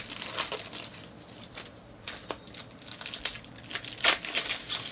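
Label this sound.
card pack wrapper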